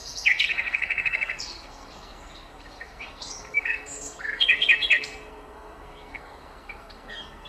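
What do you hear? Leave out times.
Songbirds chirping and singing in short, repeated phrases over a steady background hiss.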